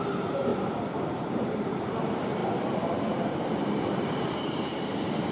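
South Western Railway Class 450 electric multiple unit rolling along the platform as it pulls in: a steady rumble of wheels and running gear passing close by, with a faint high whine over it.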